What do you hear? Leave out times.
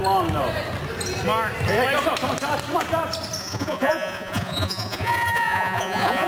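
Basketball bouncing on a hardwood gym court during play, with players' and spectators' voices in the hall.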